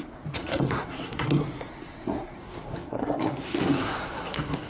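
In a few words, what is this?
cardboard box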